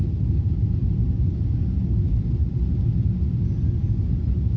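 Cabin noise in a Boeing 777-300 climbing out just after takeoff: a loud, steady low rumble of the jet engines and rushing air, with a faint steady hum above it.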